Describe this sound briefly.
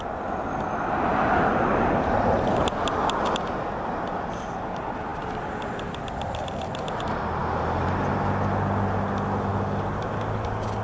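Motor vehicle noise.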